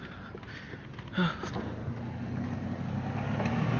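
A car engine running close by in a parking lot, its low hum growing louder toward the end as the vehicle approaches. There is a brief, faint noise a little over a second in.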